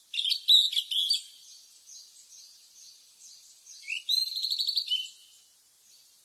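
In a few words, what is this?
bird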